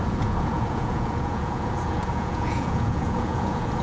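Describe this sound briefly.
A car driving: steady engine and road noise with a constant droning hum.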